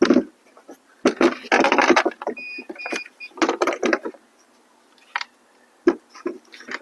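Fishing rods being lifted out of and set back into a Brocraft four-rod holder: irregular clicks, knocks and rattles of rod, reel and plastic holder, with a short squeak about three seconds in.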